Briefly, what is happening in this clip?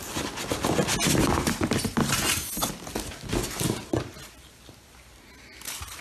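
Cardboard box and packing being handled by hand: irregular rustling, scraping and knocking of cardboard, styrofoam and plastic wrap.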